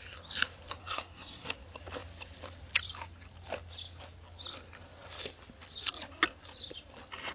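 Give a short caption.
Close-miked, open-mouthed eating of spicy Thai seafood salad.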